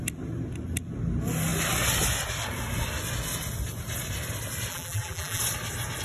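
A torch lighter clicks a couple of times at the fuse. About a second in, a small Blinker ground-spinner firework catches and hisses steadily as it spins and throws sparks, over a steady low rumble.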